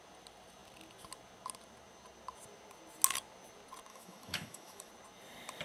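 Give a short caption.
Sparse small clicks and light metallic taps from hands handling an aluminium electrolytic capacitor can.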